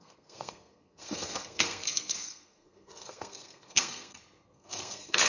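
Plastic forks clattering and scraping on a hard surface in four short bursts, each with a sharp click or knock.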